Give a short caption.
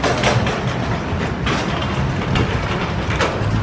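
Loaded wire shopping cart rattling and clattering as it is pushed along on its casters, rolling out of the store onto paving stones, with irregular knocks from the metal basket.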